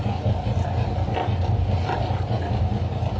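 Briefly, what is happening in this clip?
A fishing boat's engine running with a steady low rumble, under irregular slaps and knocks as hooked skipjack tuna are swung aboard and hit the wooden deck.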